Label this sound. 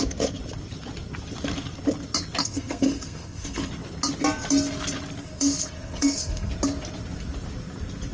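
ladle and pot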